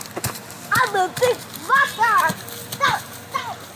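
A young child's high voice giving several short wordless cries whose pitch bends and falls, about one a second, with a few sharp knocks near the start.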